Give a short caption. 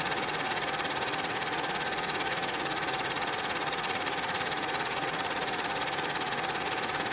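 Steady mechanical whirr with a constant high-pitched hum, unchanging throughout.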